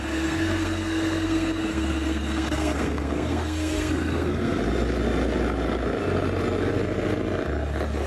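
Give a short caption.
Electric hand mixer running with twin wire beaters whipping eggs and sugar in a plastic bowl: a steady motor whine over the whisking of the batter. The batter is being beaten at speed until pale, thick and holding a ribbon trail.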